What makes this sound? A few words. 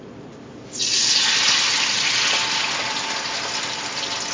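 frying pan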